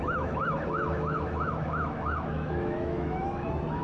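Emergency vehicle siren in a fast yelp, about three rising-and-falling sweeps a second. About two and a half seconds in it changes to a slow rising wail.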